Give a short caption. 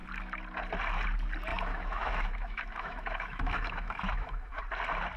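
Sea water splashing and sloshing against the nose of a stand-up paddleboard as it is paddled, a close wash of water noise broken by many sharp splashes.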